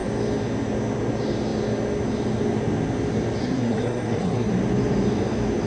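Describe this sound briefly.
Steady background drone with a low, constant hum, like distant engine or fan noise, unchanged throughout.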